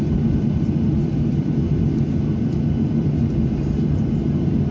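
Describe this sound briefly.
Cabin noise of a Boeing 737 taxiing after landing, heard from a window seat over the wing: the jet engines' steady drone at taxi idle with a faint high whine.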